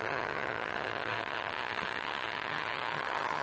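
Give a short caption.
Boeing 737's CFM56 jet engines on landing approach: a steady, continuous roar that swells and shifts in tone as the airliner passes low overhead, running on as it lands.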